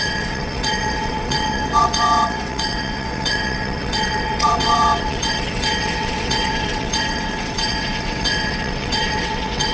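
Battery-powered toy train engines running, a steady motor whine with a regular clicking about twice a second. Two short double toots of a train whistle sound about two seconds in and again about four and a half seconds in.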